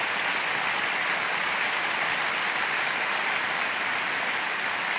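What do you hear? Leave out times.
Theatre audience applauding steadily.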